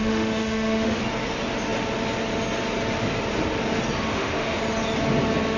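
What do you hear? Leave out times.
Hydraulic cardboard baler and its feed conveyor running: a steady mechanical hum and whine with several held pitches.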